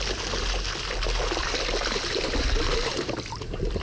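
A plastic bottle held under the surface of a shallow stream fills with water, gurgling as the air bubbles out, over the steady trickle of the stream. The rapid glugs start about a second in and grow thicker near the end.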